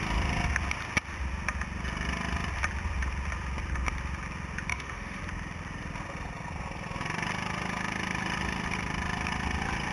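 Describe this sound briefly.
Go-kart engine running hard from on board.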